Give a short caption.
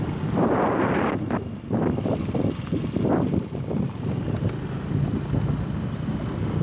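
Motor scooter running steadily along a road, its engine mixed with rushing wind noise on the microphone that swells in gusts a few times.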